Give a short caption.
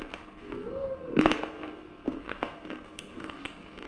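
Close-miked mouth sounds: irregular lip smacks and clicks mixed with short hummed tones that rise and fall, over a steady low electrical hum.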